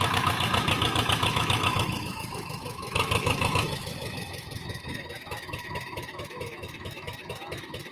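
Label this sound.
tractor engine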